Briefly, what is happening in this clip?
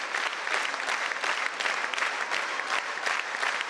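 Theatre audience applauding steadily, a dense wash of many hands clapping.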